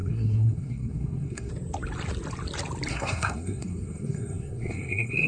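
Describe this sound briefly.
Shallow muddy water sloshing and trickling, with scattered small splashes, as hands feel through it for freshwater clams.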